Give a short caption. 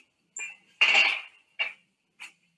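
Metal clanks of a copper pot still's hatch lid being closed and clamped shut: lighter clicks.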